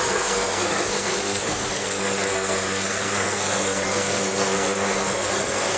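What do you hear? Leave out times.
Gypsum plaster spraying machine running steadily: a constant motor hum under the dense hiss of plaster and air blowing from the spray gun onto the wall.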